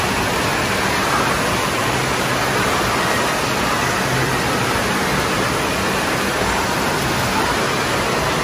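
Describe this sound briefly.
Steady rush of running and splashing water in an indoor water park hall, under a din of children's voices and crowd chatter.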